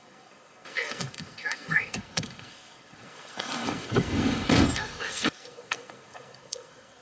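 Rustling, clicks and knocks from a person shifting in a car seat and handling a phone, starting about half a second in. The loudest is a sharp knock about four and a half seconds in, followed by a few lighter clicks.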